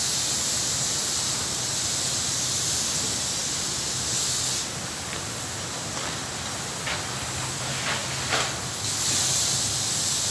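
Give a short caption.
Phoenix Composites gelcoat spray gun spraying gelcoat as a steady high hiss.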